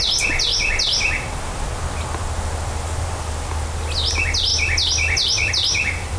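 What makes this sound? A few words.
bird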